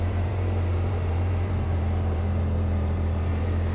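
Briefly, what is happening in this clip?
Yamaha Wolverine RMAX side-by-side running steadily down a gravel road, heard from inside the cab.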